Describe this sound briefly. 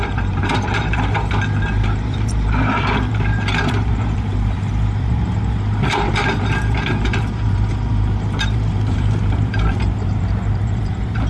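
Hitachi crawler excavator's diesel engine running steadily under digging load, with frequent sharp clanks and knocks from the bucket, boom linkage and steel tracks as it digs and swings soil.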